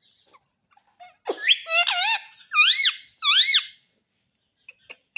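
Indian ringneck parakeet giving a string of squeaky, whistled calls: a rising sweep, a quick warble, then two arched squeaks. A few faint clicks follow near the end.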